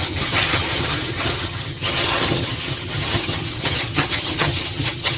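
Thin plastic freezer bags crinkling and rustling in irregular bursts as they are knotted shut and pressed flat, with a soft thump about four and a half seconds in.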